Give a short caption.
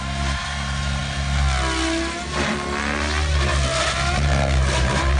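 Electric RC helicopter with a Scorpion 4530 540kV motor running on idle-up: a steady motor and rotor whine made of several tones.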